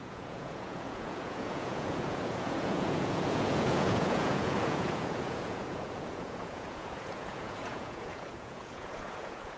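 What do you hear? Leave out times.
Ocean waves surging and washing in slow swells.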